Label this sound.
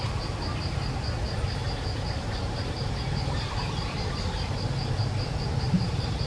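insect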